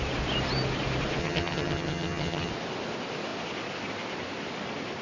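Steady rushing noise with a low hum that cuts off suddenly about halfway through, and a few faint high chirps in the first second.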